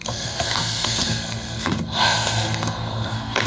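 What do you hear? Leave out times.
Trading cards being handled and flipped through by hand: soft sliding of card against card with several light, sharp clicks as cards are moved, over a faint steady low hum.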